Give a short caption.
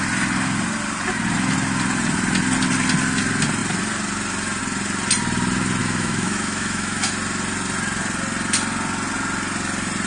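Komatsu PC01 micro excavator's small engine running steadily while its boom and bucket are worked.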